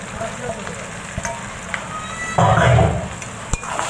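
Curry sizzling in a steel wok while a metal spatula stirs and scrapes through it, with scattered clicks of the spatula on the pan. About two and a half seconds in there is a louder scraping clatter, and a sharp tap comes shortly after.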